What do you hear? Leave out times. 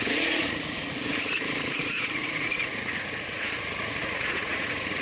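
Honda 650 single-cylinder four-stroke enduro motorcycle ridden along a dirt trail, the engine pulling steadily under throttle with brief dips when the throttle eases, mixed with heavy wind rush over the helmet-camera microphone.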